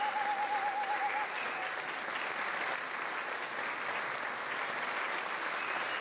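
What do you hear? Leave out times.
Concert audience applauding steadily after the final chord.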